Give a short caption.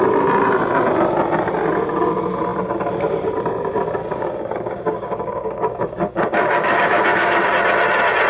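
Large silver coin spinning on its edge on a hard surface, whirring with a high ring.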